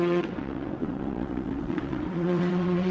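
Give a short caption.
Rally car engines at full throttle, the note climbing through each gear and dropping at every upshift.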